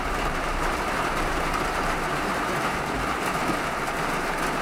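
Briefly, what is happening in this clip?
Heavy rain and tyres on a wet road, heard from inside a moving car: a steady hiss over a low road rumble.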